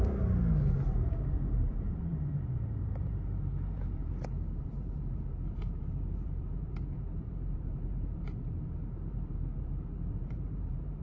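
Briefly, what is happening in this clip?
2003 Mercedes-Benz SL500's 5.0-litre V8 idling in Park, heard from inside the cabin.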